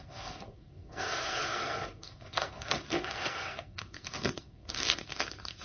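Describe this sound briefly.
Hands handling the phone and its foam packing insert.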